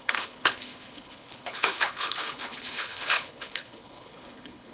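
Wooden chopsticks clicking and scraping against a black plastic takeout box while the last piece is picked out. A run of sharp irregular taps lasts about four seconds and then stops.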